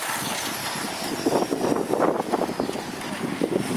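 Electric R/C sportsman race trucks with 17.5-turn brushless motors running laps around the oval, their motors whining at a high pitch.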